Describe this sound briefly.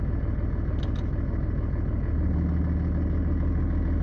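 6.7L Cummins turbo-diesel inline-six idling, heard from inside the cab, with a faint steady high tone from the exhaust side: the leftover trace of an exhaust-leak squeal, much reduced after a new exhaust manifold and gaskets.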